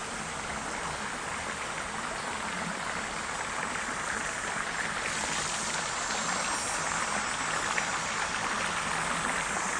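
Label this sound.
stream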